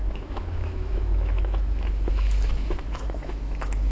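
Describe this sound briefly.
Close-miked chewing of soft durian sticky rice and durian flesh: wet mouth sounds with many small clicks over a deep low rumble.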